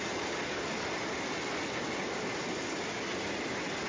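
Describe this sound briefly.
Freight train of grain hopper wagons rolling past, with a steady noise of wheels on the rails.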